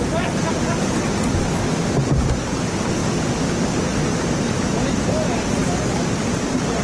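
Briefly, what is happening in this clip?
Steady, loud rush of whitewater pouring over a seven-foot river falls and churning through the rapid right beside the kayak.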